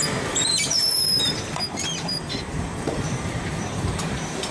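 Batting cage's metal-framed door squealing, with high, wavering metal scrapes for about a second and a half, then a single sharp knock. A steady background noise follows.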